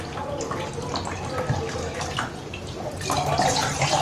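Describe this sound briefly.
Liquid cleaner mixture trickling and splashing into a plastic bucket as a soaked straining cloth is squeezed by hand, coming in uneven surges with brief lulls.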